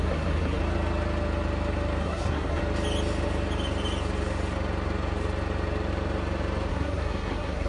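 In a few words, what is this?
forklift engine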